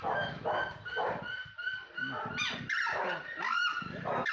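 A large bird giving a rapid series of loud, harsh, goose-like honking calls.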